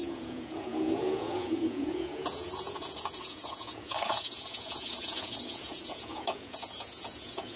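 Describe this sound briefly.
Cloth pad rubbing wood polish along a wooden plank.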